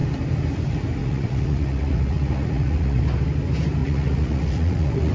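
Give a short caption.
Fire engine's diesel engine running steadily to power its pump, which supplies the hose line, with a continuous hiss of water spray and steam over it.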